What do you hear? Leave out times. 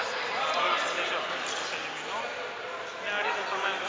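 A man speaking over the noise of a large sports hall, with basketballs bouncing on the court in the background and scattered knocks.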